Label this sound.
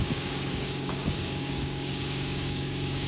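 spray gun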